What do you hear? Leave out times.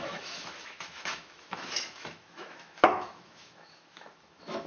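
Objects being handled and set down on a table: a few scattered knocks and clinks.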